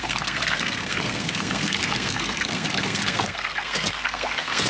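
Dry spinifex grass burning over a bed of rock oysters, crackling densely with many fine snaps; the fire heats the shells until they pop open. The crackle dies away about three and a half seconds in, leaving a few scattered light clicks.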